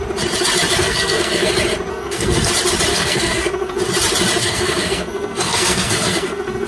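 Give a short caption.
Wood lathe running with a steady motor hum while a hand-held turning tool cuts the spinning bamboo workpiece.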